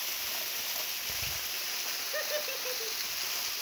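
Small waterfall pouring down a rock face and splashing into a shallow, stony pool: a steady rush of falling water.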